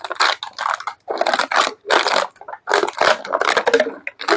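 Empty plastic bottles crackling and crunching underfoot as they are stamped flat, in a quick run of separate crushes about two a second. The bottles are being flattened so they pack densely into sacks for recycling.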